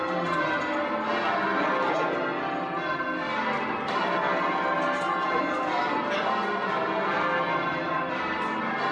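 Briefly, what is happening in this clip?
A cathedral's ring of old-fashioned-sounding full-circle church bells being rung in rounds, heard from the ringing chamber below. The bells strike one after another down the scale, over and over, in a steady unbroken peal.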